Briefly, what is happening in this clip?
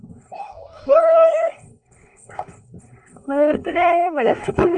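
A woman's voice making drawn-out, high-pitched vocal sounds and laughing, without clear words, in three bursts.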